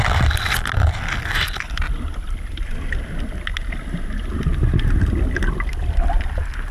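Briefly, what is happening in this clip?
Muffled underwater noise picked up by a submerged camera: a low rumble of moving water with scattered sharp knocks.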